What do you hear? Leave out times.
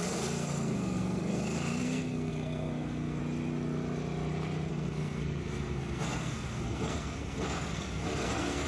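Muscle car engine driven hard around an autocross course.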